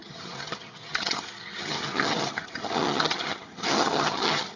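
Slalom skis carving turns on hard, groomed race snow: the edges scrape in a loud rasping hiss that surges with each turn, about once a second. A few sharp clicks come through over it.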